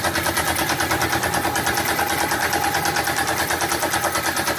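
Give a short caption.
Walker-Turner 900 series drill press running, driven by its Brown & Brockmeyer electric motor, with a steady hum and a fast, even pulsing beat. The machine has fresh bearings and is greased, and it is running freely.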